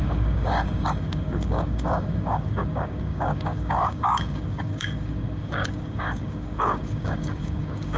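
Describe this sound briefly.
Australian magpies giving many short, soft calls while they forage.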